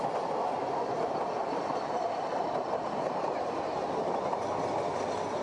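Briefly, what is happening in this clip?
Narrow gauge steam train passing close by, its carriage wheels clattering over the rail joints in a steady rush that slowly builds.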